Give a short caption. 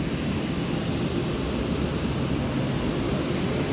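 Air India Boeing 787's jet engines at taxi idle, a steady rumble and hum.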